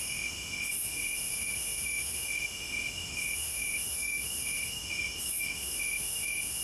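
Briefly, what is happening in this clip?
Crickets and other insects singing in a steady night chorus.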